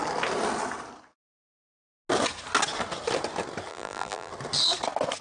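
Skateboard clacks and knocks on concrete: a run of sharp impacts, the loudest about two and a half seconds in, growing sparser near the end.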